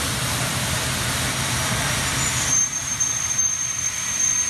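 Automatic drilling-tapping-sawing machine running: a steady hiss, then a little past halfway a high, steady whine sets in and holds.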